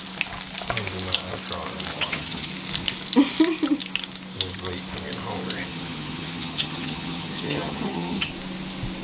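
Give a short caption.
Cornmeal-breaded bluegill fillets frying in hot oil in a skillet.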